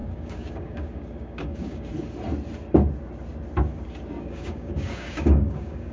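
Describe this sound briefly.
Cloth wiping and rubbing over the plastic bins, shelves and crisper drawers inside a refrigerator, with scattered knocks and bumps of plastic as the parts are handled.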